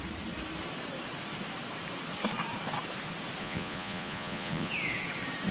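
Steady, high-pitched chorus of insects trilling without a break. About four and a half seconds in there is a short falling whistle, and a few soft low thumps near the end are the loudest sounds.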